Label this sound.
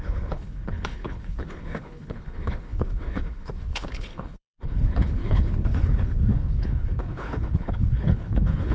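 footsteps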